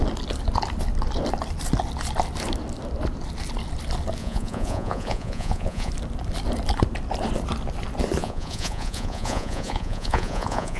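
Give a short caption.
Labrador retriever chewing and biting raw duck close to the microphone: wet chewing with irregular sharp crunches.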